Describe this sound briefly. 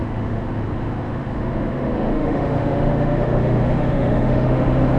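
Honda CB500F's parallel-twin engine running under way, over wind and road noise.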